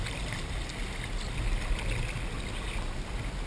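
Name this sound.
kayak paddling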